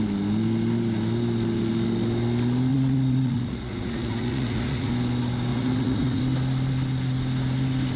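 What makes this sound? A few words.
UTV engine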